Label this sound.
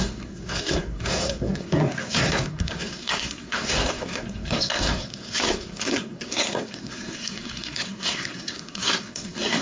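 slime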